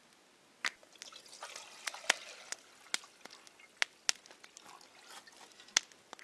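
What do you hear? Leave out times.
Wood campfire crackling, with irregular sharp pops all through, and a few short stretches of rustling and handling of a thermos and a small metal kettle.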